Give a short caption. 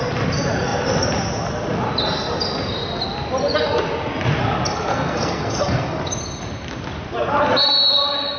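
Indoor basketball game in a large echoing hall: a ball bouncing on the hardwood court, sneakers squeaking, and players' voices.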